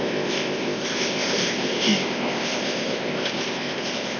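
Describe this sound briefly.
Steady background noise.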